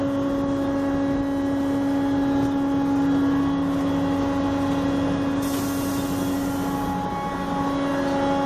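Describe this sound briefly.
Caterpillar V8 diesel engine of a CMI PR-500FL asphalt milling machine running steadily with a constant pitched drone.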